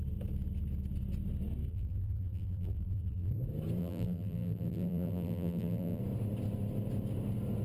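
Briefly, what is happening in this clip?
Turbocharged 2007 Ford Mustang V6 running with a loud, deep drone.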